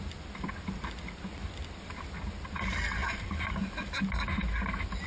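Small knocks, clicks and rustles of gear being handled in a plastic sit-in kayak: sparse and faint at first, a busier run of sharp knocks from about two and a half seconds in.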